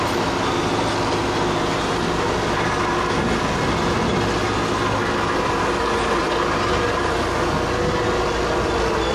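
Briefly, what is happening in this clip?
CAT M314F wheeled excavator's diesel engine running steadily as it drives slowly over gravel, towing a loaded dump trailer.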